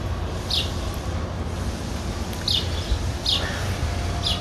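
A small bird chirping: four short, high, falling chirps spaced a second or so apart, over a low steady rumble.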